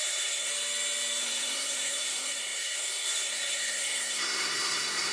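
Porter-Cable bench disc sander running while the end of a wooden chair spindle is pressed against the abrasive disc: a steady motor whine with a sanding hiss. Its tone shifts lower about three and a half seconds in, and the sound stops abruptly near the end.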